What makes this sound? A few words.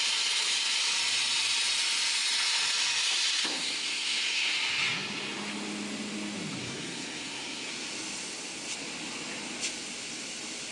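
plasma cutter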